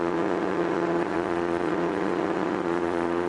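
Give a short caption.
Light aircraft's engine and propeller running steadily in cruise, a constant droning hum.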